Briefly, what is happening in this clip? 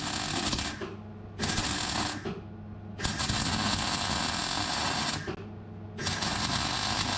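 Electric arc welding on steel.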